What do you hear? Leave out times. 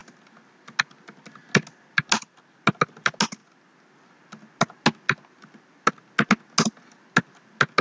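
Typing on a computer keyboard: sharp keystrokes in irregular runs, with short pauses between words.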